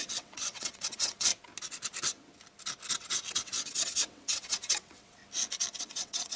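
Knife blade scraping old head-gasket remains, stuck fast to the block, off the cast-iron deck of a VAZ 2111 cylinder block. It goes in runs of quick short strokes with a few brief pauses.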